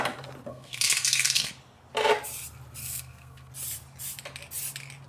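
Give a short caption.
Aerosol spray-paint can hissing in many short, irregular bursts as silver paint is laid in coats on the inside of a clear Lexan RC car body. The coats are being built up until the body is opaque.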